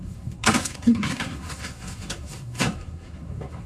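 A stack of glossy Prizm trading cards being handled and slid against each other by hand, giving a few short sharp clicks and swishes, about four in all.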